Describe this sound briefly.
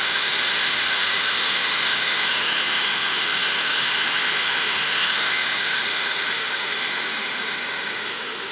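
Funke 7m Fontäne, a 250 g ground firework fountain, spraying sparks with a loud, steady hiss.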